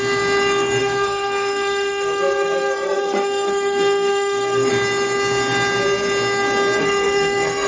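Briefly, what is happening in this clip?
CNC-1218 router's spindle running steadily as its pointed engraving bit cuts stone under a water coolant stream: a constant high whine with many overtones, over the rough, uneven noise of the bit grinding the stone.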